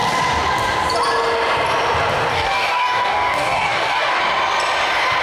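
Volleyball rally in a gym: the ball is struck sharply a few times, with players and spectators calling out throughout.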